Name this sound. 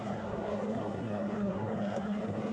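outboard motor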